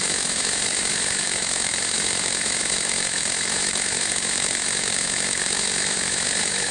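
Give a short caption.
A small model-airplane engine being started: a run of separate clicks and knocks as it is worked by hand.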